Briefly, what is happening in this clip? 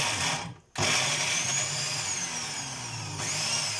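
Countertop blender pureeing chunks of fresh mango.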